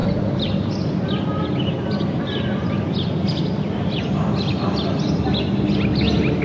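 Birds chirping in quick, repeated short calls over a steady low background hum.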